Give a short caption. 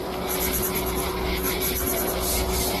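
Colored pencil scratching on paper in many quick, short shading strokes, faint.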